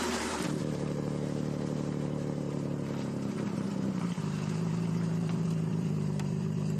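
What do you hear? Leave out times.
Nissan Skyline GT-R R33's twin-turbo straight-six through an HKS Hi-Power exhaust.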